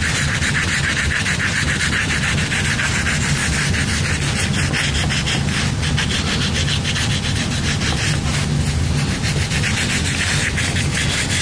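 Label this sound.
pencil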